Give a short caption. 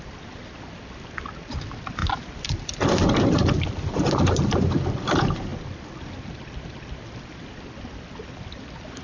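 Elk moving close to a trail camera: scattered hoof knocks and scuffs.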